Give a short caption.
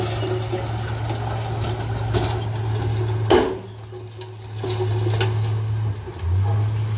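Diesel dump truck engines running with a steady low hum while the raised tipper beds unload soil, the hum breaking off and picking up again several times.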